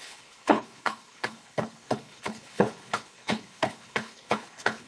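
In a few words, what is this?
chopping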